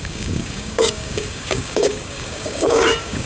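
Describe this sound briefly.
Perforated steel skimmer scraping and knocking against a steel kadai as chopped onion and capsicum are stirred in hot oil, over a light sizzle. About half a dozen metallic scrapes, each with a short ringing tone.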